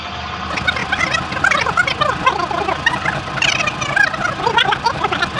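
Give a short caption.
People's voices talking and laughing over one another, the words hard to make out.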